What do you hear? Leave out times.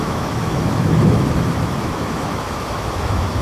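Thunderstorm ambience: rain falling steadily under rolling thunder.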